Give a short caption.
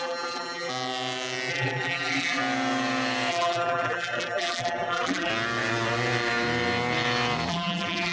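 Engines of off-road race buggies running hard on a dirt short course, their pitch repeatedly rising and falling as they rev.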